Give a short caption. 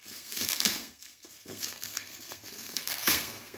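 Shiny metallic foil gift wrap crinkling and crumpling as it is pulled off a box in irregular crackly rustles.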